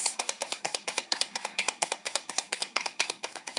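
A deck of tarot cards being shuffled by hand: a quick, even patter of light card clicks, about eight to ten a second.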